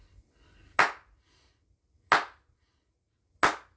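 Three sharp single hand claps, evenly spaced a little over a second apart.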